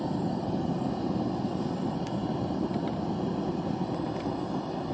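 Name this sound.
gas burner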